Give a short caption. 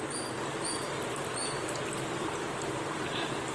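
Wheat-flour biscuit rounds deep-frying in hot oil: a steady, even sizzle of bubbling oil around the dough.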